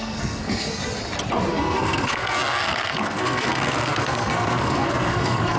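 Motorboat engine running, getting louder about one and a half seconds in, with a few sharp knocks in the first half.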